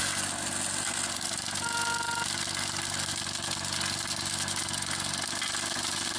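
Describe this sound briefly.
Green Climber LV600 remote-controlled slope mower with its Kohler engine running under load while the mulching head chews through dense brush.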